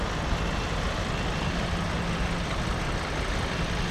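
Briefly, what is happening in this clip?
Steady, even outdoor roar with a low hum that fades in and out, and a few light clicks.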